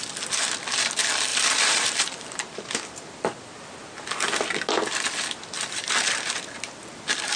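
Sheets of deli paper crinkling in short rustling bursts as they are handled and laid over book pages, with two sharp taps a second and a half apart near the middle.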